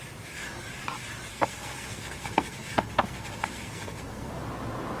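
Black felt-tip permanent marker rubbing and scratching on construction paper as a round nostril is coloured in, with a few sharp ticks in the middle.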